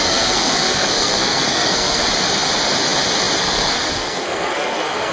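Whitewater cascading down a small rocky waterfall: a steady, even rush of water. About four seconds in, the rush abruptly changes character and drops a little.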